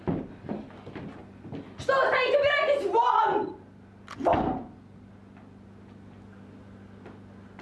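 Footsteps of heeled shoes crossing a stage floor, then a loud raised voice for about two seconds and a shorter vocal outburst a second later. After that it drops to quiet with a steady low hum.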